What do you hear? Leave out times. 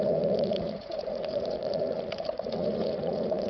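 Underwater ambience picked up by a submerged camera while snorkeling: a steady, muffled rush of water with a constant hum in it and faint scattered clicks and crackles.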